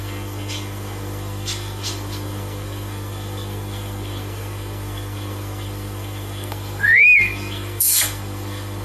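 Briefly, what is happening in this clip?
Small birds chirping faintly over a steady low hum.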